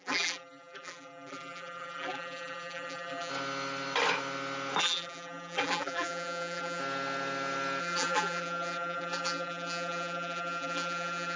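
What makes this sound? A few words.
machine hum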